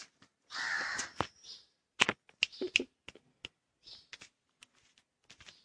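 A single harsh animal call about a second in, followed by scattered sharp clicks and knocks.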